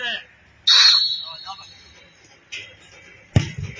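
A referee's whistle blown once, a short blast about a second in, signalling the free kick. About three and a half seconds in comes a single sharp kick of the football as the free kick is struck.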